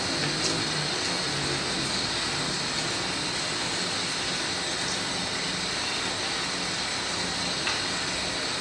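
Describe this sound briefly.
Shampoo-bowl hand sprayer running, water spraying onto hair and into the sink basin as conditioner is rinsed out: a steady, even rush of water.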